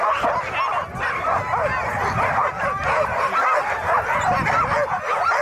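A pack of sled dogs yelping and barking all at once, many voices overlapping in a continuous clamour, the excited noise of a harnessed team waiting to run.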